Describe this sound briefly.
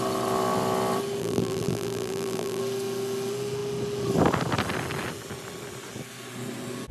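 Cat 308 mini excavator running.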